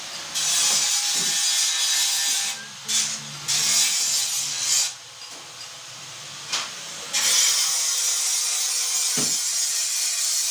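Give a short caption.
Electric-motor-driven areca nut crusher running: a steady rasping, rushing machine noise over a faint constant hum. The level dips briefly several times.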